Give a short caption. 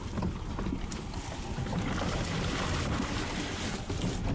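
A golf cart running steadily as it drives along a grassy trail.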